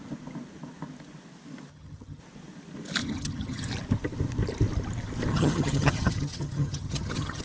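Water splashing and sloshing as a rubber-mesh landing net is scooped through a shallow stream and a brook trout thrashes in it, starting about three seconds in.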